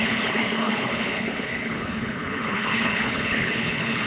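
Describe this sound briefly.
Radio-controlled model jet flying.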